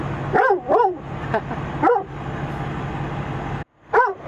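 A black Labrador barking in short barks: two quick ones a little over half a second in, another at about two seconds, then after a sudden gap two more near the end.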